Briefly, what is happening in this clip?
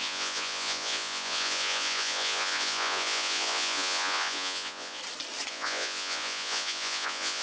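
Outdoor ambient noise.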